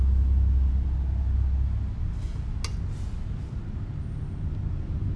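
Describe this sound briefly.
A low steady rumble.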